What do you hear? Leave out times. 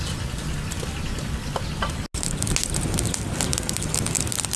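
Charcoal fire crackling.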